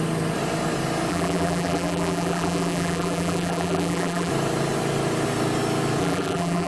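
Monsieur Cuisine Connect food processor's motor running at speed 8, its blade blending apple chunks in the steel jug, steady and loud; near the end the timed cycle finishes and the motor begins to wind down.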